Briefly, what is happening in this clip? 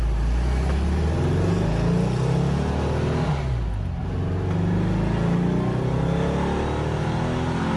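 1956 Porsche 356A's air-cooled flat-four engine heard from inside the cabin while driving.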